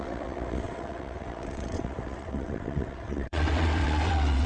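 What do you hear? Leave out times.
A motor grader's diesel engine running under load.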